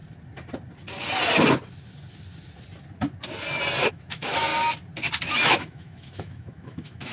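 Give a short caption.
Cordless drill driving screws into wood in about ten short runs. Its motor whine rises as it spins up on some runs, and there are quiet gaps between them.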